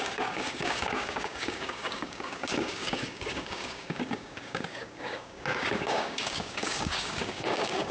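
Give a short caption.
Plastic cling wrap crinkling and rustling in irregular flurries as it is drawn off the roll and pressed by hand around a taped-up plastic RC truck body to mask it for spray painting.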